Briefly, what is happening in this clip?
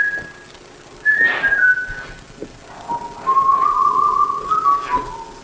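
A person whistling a tune, a string of held notes stepping up and down in pitch.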